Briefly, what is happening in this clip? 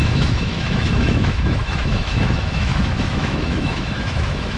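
A train running with a steady low rumble.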